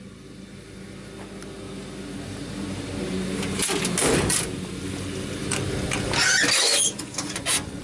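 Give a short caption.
2001 Ford F-550 Super Duty truck engine idling steadily. Several short bumps and rustles are heard over it.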